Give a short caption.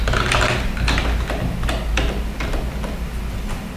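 Computer keyboard typing.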